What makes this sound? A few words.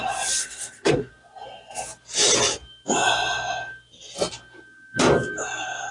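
sheet metal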